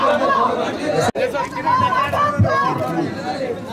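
Several people talking over one another at close range in busy, overlapping chatter. The sound cuts out for an instant a little over a second in.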